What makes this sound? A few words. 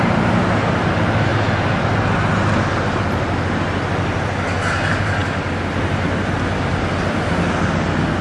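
freight train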